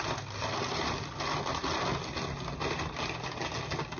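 Plastic crisp packets and snack bags rustling and crinkling as they are handled.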